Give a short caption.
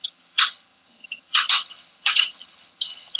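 Small tools and plastic parts being handled on a hard desk: a scattered run of sharp clicks and taps.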